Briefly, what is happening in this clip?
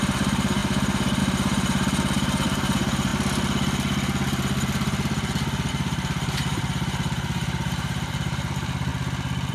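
Gas engine of a Woodland Mills portable bandsaw mill running steadily.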